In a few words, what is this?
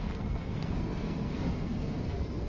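wind noise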